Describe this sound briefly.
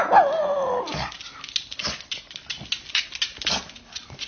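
A pug barking.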